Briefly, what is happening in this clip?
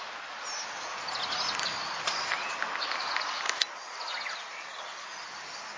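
Outdoor ambience: small birds chirping and twittering over a steady background hiss, with a few sharp clicks scattered through.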